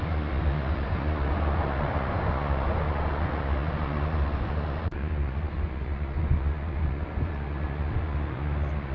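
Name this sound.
jet aircraft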